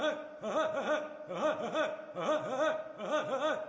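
A man laughing in a steady, machine-like rhythm, a burst of several quick 'ha's about once a second, like a train chugging: the 'train laugh'.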